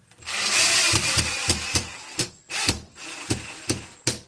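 Cordless drill-driver driving a screw into a plywood tool rack. The motor runs for about four seconds, with a series of sharp knocks at uneven spacing.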